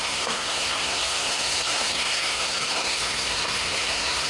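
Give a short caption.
Onion-and-spice masala sizzling steadily in hot oil in a nonstick frying pan, just splashed with a little hot water, while a wooden spatula stirs through it with a few light taps on the pan.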